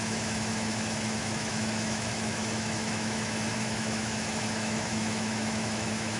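Kitchen range hood fan running with a steady hum and an even rush of air.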